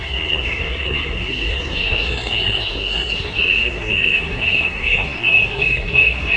Berlin, Friedhof Columbiadamm - dawn chorus
Berlin, cemetery Friedhof Columbiadamm, before sunrise, dawn chorus day, nighingale and other birds
singing
(SD702, Audio Technica BP4025)